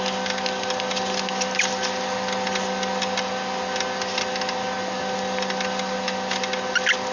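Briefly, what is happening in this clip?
Small clicks, taps and scrapes of hands seating a Continental Z129 rear main bearing cap and fitting its bolts on a freshly installed crankshaft, over a steady electrical hum.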